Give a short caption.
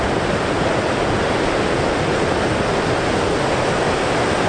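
Ocean surf breaking on a beach.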